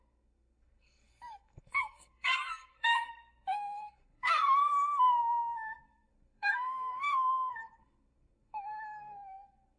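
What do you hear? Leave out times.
Dogs howling.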